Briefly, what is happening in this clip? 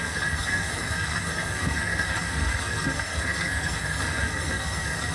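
Miele W4449 front-loading washing machine tumbling laundry in water during a wash: its drum motor runs with a low rumble and a steady whine, while water sloshes and small ticks come and go.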